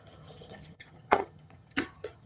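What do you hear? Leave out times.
Table eating sounds: spoons and chopsticks clicking against glass cups and plates.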